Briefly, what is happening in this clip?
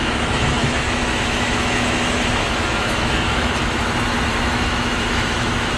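Rotator tow truck's diesel engine running steadily with its hydraulic winch working, a constant hum setting in as the blue winch line is reeled in to lift the overturned truck.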